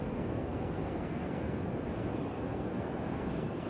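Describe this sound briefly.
Ocean surf breaking and washing up the beach, a steady rushing, with wind buffeting the microphone.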